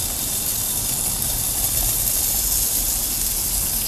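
Burger patties sizzling steadily on a cast-iron griddle plate inside an Ooni Koda 16 gas pizza oven, over the rush of its burner flame, which has just been turned back up.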